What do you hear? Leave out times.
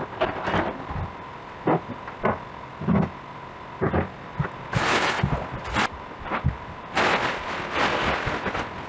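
Irregular knocks, clicks and rustling as a nightstand and table lamp are handled and set in place.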